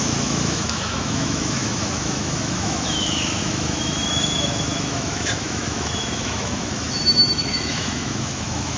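Outdoor background: a steady low rumble like distant road traffic, with a few brief, thin, high whistling chirps, some falling in pitch.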